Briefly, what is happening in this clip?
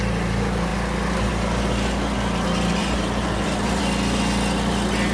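Golf cart's small gas engine running steadily as the cart drives along, a low, even hum.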